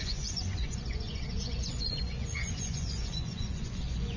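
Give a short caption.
Rainforest ambience.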